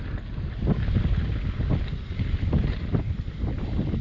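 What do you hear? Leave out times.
Wind buffeting the microphone with a constant low rumble, from riding a mountain bike fast down a dirt trail. Frequent short knocks and rattles come through as the bike runs over rough ground.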